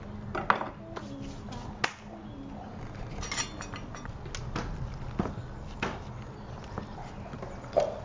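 Handling sounds: scattered sharp clicks and knocks about once a second, with a cluster of metallic clicks about three and a half seconds in as a metal gate latch is worked. They sit over a steady low hum.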